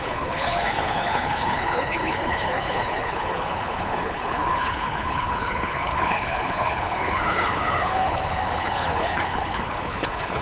Soundscapes > Urban
NYC Marathon / 11.2.2025 12:18pm
Crowds cheering during the NYC marathon. Also: helicopters, muffled talking, playground sound, pigeons. Recorded by the participants of a puppet filmmaking workshop by The Stringpullers Puppet Co and the Green Feather Foundation for a film project.
cheering, crowd